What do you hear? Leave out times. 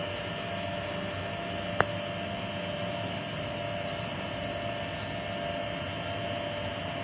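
Steady background hum and hiss.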